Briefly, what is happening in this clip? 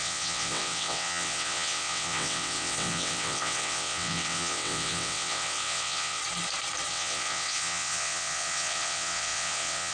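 Food cooking in enamel pots on a stovetop: a steady faint sizzle with light crackles.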